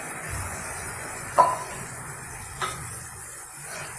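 Cooked dal hitting a hot kadai of fried masala and sizzling steadily, with a sharp metal clink about one and a half seconds in and a lighter one near three seconds, as a ladle starts stirring.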